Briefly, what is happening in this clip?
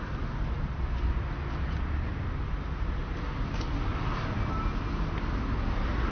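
Street traffic: car engines running and passing, over a steady low rumble.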